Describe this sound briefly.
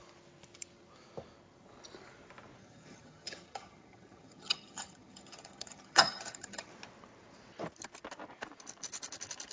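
Hand ratchet tightening bolts through a hard top into roof-rack brackets: scattered metal clicks and clinks.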